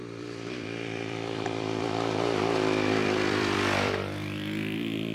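Hanway G15 125 trail motorcycle riding past at steady speed: its engine grows louder as it approaches, is loudest about four seconds in, then drops in pitch and fades as it moves away.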